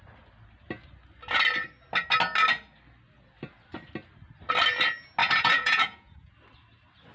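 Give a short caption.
Steel cross lug wrench with a pipe extension clanking against a wheel's lug nuts as they are checked for tightness.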